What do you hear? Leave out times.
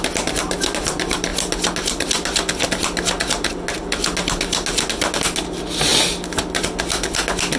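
A deck of tarot cards being shuffled by hand.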